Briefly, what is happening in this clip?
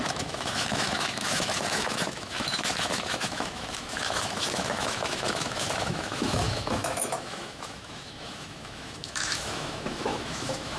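Brown paper rustling and crinkling as it is gathered and twisted by hand around the fuse of a firework shell, with irregular sharp clicks and taps of handling on the workbench.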